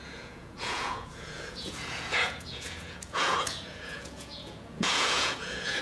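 A man breathing hard from exertion after nearly 300 push-ups: five heavy, noisy breaths about a second apart, the longest and loudest about four and a half seconds in.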